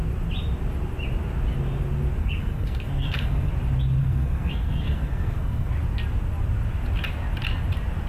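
Small birds chirping in short, repeated calls over a low steady background rumble, with a few sharp clicks about three seconds in and again near the end.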